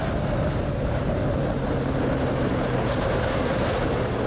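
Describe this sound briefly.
Sport motorcycle riding at a steady speed in the rain: an even engine hum under wind and wet-road noise.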